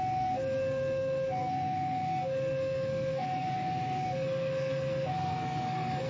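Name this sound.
level-crossing alarm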